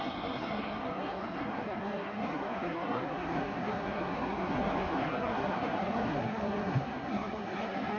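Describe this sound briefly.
Heritage diesel locomotives, NSW 47 class 4716 and 42 class 4204, hauling a passenger train slowly into the platform: engines running and wheels clicking over points and rail joints, growing a little louder as the locomotives come close.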